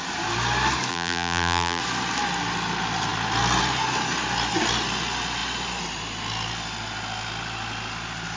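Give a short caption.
Kubota M6240 SUH tractor's four-cylinder turbo diesel running under load as it pulls a disc harrow through dry ground.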